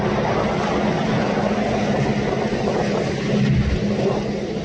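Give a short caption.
Motorboat engine running at a steady speed with the boat under way, a constant low hum under the rush of water past the hull.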